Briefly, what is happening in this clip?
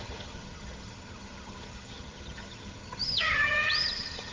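Giant otter squealing calls.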